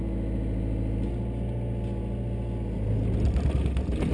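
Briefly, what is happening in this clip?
Yanmar ViO57 mini excavator's diesel engine running steadily, heard from inside the cab, its note shifting a little now and then as the hydraulics take load.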